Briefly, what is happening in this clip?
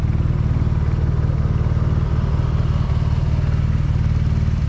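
2014 BMW R nineT's boxer twin engine idling steadily.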